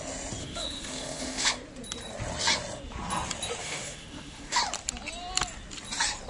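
Goat milk squirting by hand into a steel tumbler, one short hissing stream about every second as the teats are stripped.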